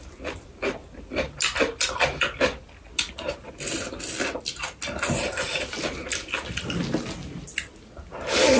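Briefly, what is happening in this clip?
Close-up eating sounds of rice and curry eaten by hand: wet chewing, lip-smacking and mouth clicks, many short sharp ones in a row.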